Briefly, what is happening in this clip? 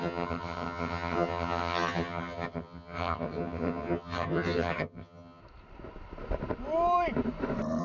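Choppy sea water splashing and washing over a camera mounted low on a kayak, in uneven surges.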